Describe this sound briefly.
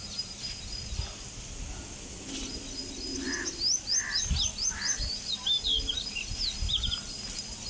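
Several birds chirping outdoors, with many short, quick chirps overlapping throughout and a thin, steady high trill that stops and restarts a few times.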